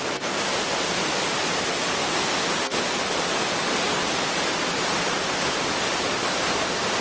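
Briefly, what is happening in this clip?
Avalanche Falls pouring through a narrow granite gorge: a loud, steady rush of falling and cascading water.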